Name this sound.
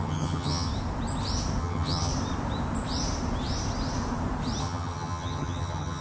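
birds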